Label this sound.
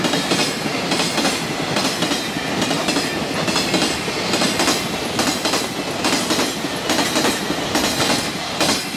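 freight train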